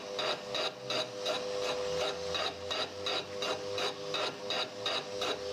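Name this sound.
fly cutter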